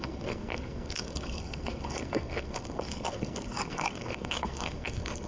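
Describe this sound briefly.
Close-miked chewing of Cajun-seasoned fries dipped in ketchup: a steady run of soft bites, wet mouth clicks and smacks.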